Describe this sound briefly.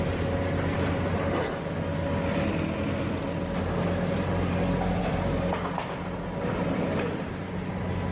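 Hitachi Zaxis high-reach demolition excavator's diesel engine running steadily under load while its crusher jaws break up concrete, giving irregular sharp cracks and crunches as chunks break off and rubble falls.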